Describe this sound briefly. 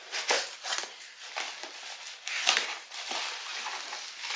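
Cardboard packaging handled and opened: flaps scraping and an inner box sliding out.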